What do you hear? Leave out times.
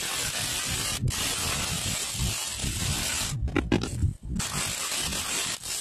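Small handheld electric mini drill running at high speed as it bores tiny holes through a PVC pipe.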